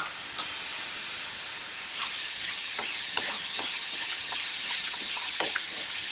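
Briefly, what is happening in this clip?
Cumin seeds sizzling and crackling in hot oil.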